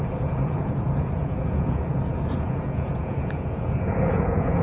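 Inside a moving electric train (Heathrow Connect Class 360 Desiro): steady running rumble of wheels on rail, which grows louder about three and a half seconds in as a steady hum rises.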